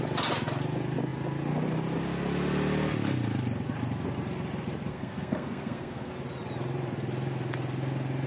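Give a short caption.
Heavy trucks and other vehicle engines running steadily.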